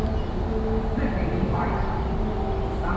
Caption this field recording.
Dharma meeting, traffic sound, Binaural recordings, Sony PCM D100+ Soundman OKM II